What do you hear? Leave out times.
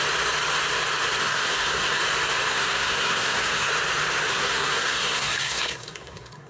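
Chicken drumettes sizzling steadily in hot oil in an Instant Pot on its sauté setting.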